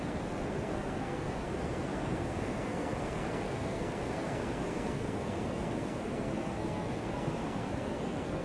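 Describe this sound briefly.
Steady rushing wash of surf breaking on a sandy beach, mixed with rain, swelling and easing slightly.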